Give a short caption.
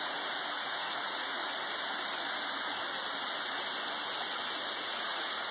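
Steady rush of a waterfall and creek water spilling over shale ledges.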